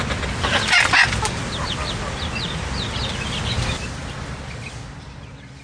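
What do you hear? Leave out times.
Chickens clucking and chirping while foraging.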